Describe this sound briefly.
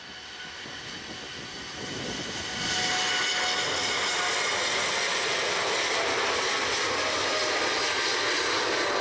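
Jet airliner's engines passing close.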